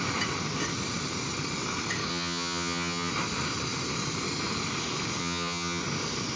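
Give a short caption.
Backpacking canister stove on a gas canister: gas hissing from the open burner.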